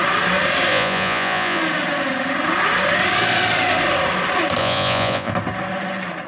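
Electric motor driving an outboard lower unit's gears and propeller, spinning in the air on its first test run. A whine rises and falls twice as the throttle is worked, and a harsh clattering burst comes about four and a half seconds in.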